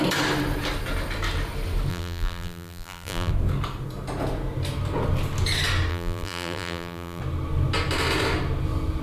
cologne, neusserstr, backyard building, elevator
soundmap nrw: social ambiences/ listen to the people - in & outdoor nearfield recordings